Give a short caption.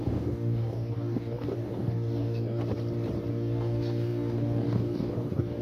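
A 15 hp outboard motor running steadily, pushing a small boat through the sea.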